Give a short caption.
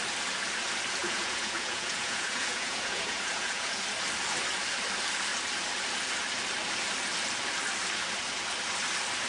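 Steady rushing, trickling water from a swimming pool, an even hiss that does not change.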